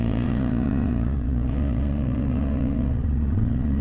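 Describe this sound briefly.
CFMoto X8 quad's fuel-injected V-twin engine running with the throttle held, its note wavering gently up and down.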